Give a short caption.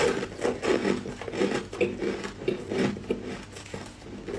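Packed shaved ice with embedded ice cubes being bitten and chewed close to the microphone: a dense, irregular run of crisp crunches and crackles.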